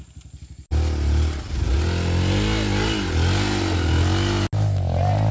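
Motorcycle engine with a low, even putter that breaks off suddenly about a second in. It then runs loud under hard throttle, its pitch rising and falling as the revs change, with a brief dropout past the middle.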